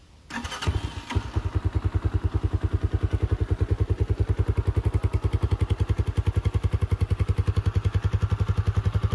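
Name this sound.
motorcycle engine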